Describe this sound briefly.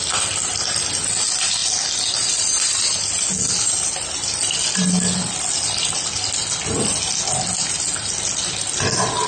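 Bondas deep-frying in hot oil: a steady high sizzle, with occasional clicks as a wire skimmer turns them against the pan.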